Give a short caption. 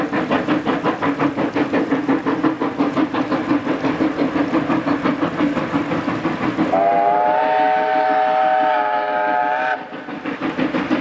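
NZR JA class 4-8-2 steam locomotive JA 1275 working hard up a grade, its exhaust beating in a fast, even rhythm.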